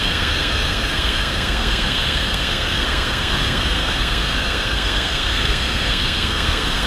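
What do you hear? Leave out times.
Steady rush of wind and road noise from a vehicle driving at speed, heard through a camera mounted outside the vehicle, with wind buffeting the microphone.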